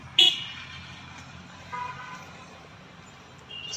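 Street traffic with vehicle horns: a loud short toot about half a second in, a fainter lower-pitched toot around two seconds, and another short toot near the end, over a steady low traffic rumble.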